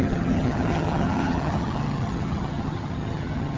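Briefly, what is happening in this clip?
Street traffic: a steady low rumble of vehicles.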